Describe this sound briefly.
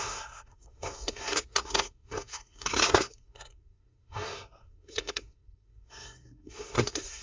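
Pencil strokes on drawing paper, darkening lines along a plastic set square and ruler: a series of short scratchy strokes.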